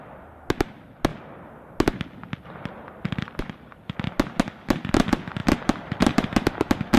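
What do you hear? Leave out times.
Consumer fireworks firing in rapid succession.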